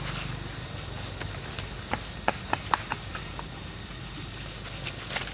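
Footsteps crunching over dry leaf litter, with a run of sharp crackles of dry leaves and twigs about one and a half to two and a half seconds in and a few more near the end, over a steady low hum.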